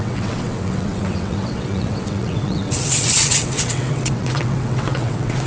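Outdoor ambience: a steady low hum with faint bird chirps, broken about halfway through by a short, loud rustling scrape.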